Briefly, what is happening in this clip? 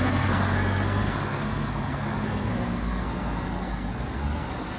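A car driving on a rain-wet road, heard from inside the car: engine and tyre noise.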